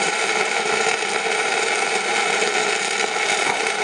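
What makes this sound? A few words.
welding arc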